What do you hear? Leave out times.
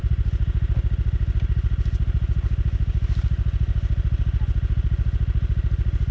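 Snowmobile engine idling steadily.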